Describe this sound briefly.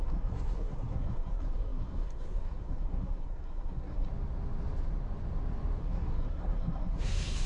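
Damri Royal Class coach running on the highway, heard from inside the cabin: a steady low rumble of engine and road, with a faint whine that slowly shifts in pitch.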